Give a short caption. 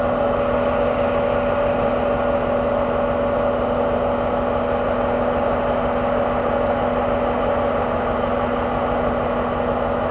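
DB class 294 diesel-hydraulic shunting locomotive idling with a steady hum.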